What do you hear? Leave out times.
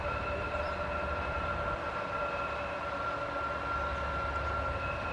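Diesel freight locomotive approaching slowly.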